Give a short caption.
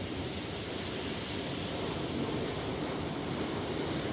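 Ocean waves breaking and washing in.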